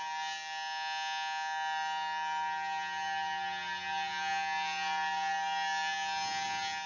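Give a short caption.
Federal Signal Thunderbolt 1000T civil defense siren sounding its steady alert tone as a monthly test. The pitch holds level with no rise or fall, and the horn rotates as it sounds.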